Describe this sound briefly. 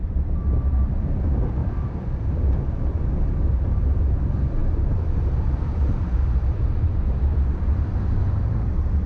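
Steady low rumble of a car driving through city streets: road, engine and wind noise.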